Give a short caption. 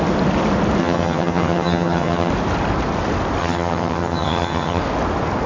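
Steady outdoor waterfront ambience: an even wash of wind and water noise.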